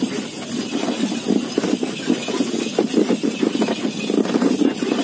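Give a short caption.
Camel cart rolling along a dirt track: a steady rumble and rattle from the cart.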